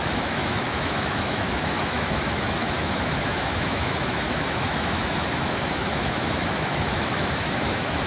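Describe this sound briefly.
Mountain waterfall cascading over rock ledges: a steady, even rush of falling water that never lets up.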